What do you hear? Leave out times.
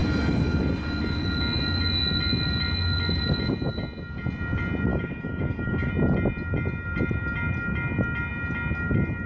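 Metra commuter train of bilevel cars and a diesel locomotive passing close by a grade crossing.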